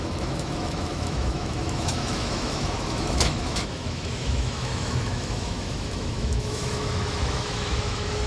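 Steady low rumble of background noise, with a couple of faint clicks about three and a half seconds in.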